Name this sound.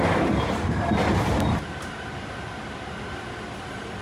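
train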